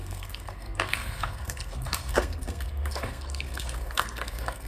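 Hands mixing chicken chunks through a wet yogurt marinade in a bowl: scattered short squelches and small clicks at irregular moments, over a low steady hum.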